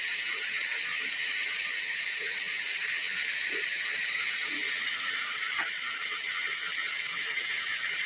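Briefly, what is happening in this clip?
Whole chicken deep-frying in a pot of hot oil.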